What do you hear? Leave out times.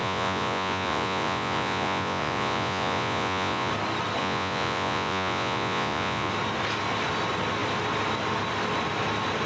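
Sand barge's belt-conveyor unloading machinery running steadily: a continuous loud mechanical drone with a steady hum.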